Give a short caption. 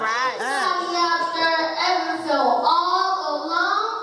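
A boy singing unaccompanied into a microphone, holding long drawn-out notes.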